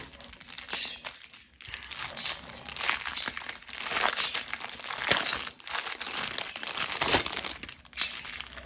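Small plastic bags of diamond-painting rhinestones crinkling as they are picked up and handled: an irregular run of rustles and crackles that gets busy about one and a half seconds in and thins out near the end.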